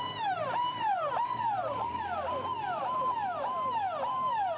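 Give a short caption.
Ambulance siren.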